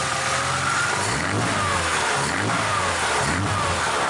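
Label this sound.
car engine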